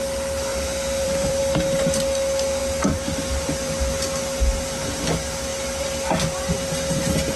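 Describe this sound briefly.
Wet/dry shop vacuum running with a steady whine, its hose sucking water out of a flooded sump pit.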